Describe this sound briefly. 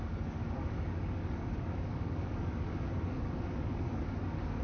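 Hino AK8 bus's diesel engine running under way, heard from inside the cabin: a steady heavy rumble with an engine note that climbs slowly, as when the bus picks up speed.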